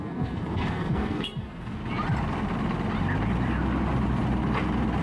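Small diesel dump truck's engine idling steadily, with a few short knocks in the first two seconds; the low engine hum grows fuller from about three seconds in.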